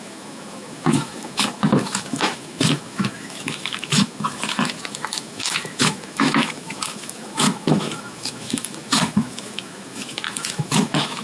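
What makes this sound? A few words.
slime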